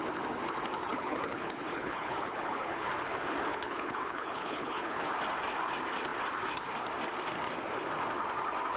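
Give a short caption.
Ride-on live-steam miniature train running along its track: a steady rumble and clatter of the cars' wheels on the rails, mixed with the locomotive's steam exhaust.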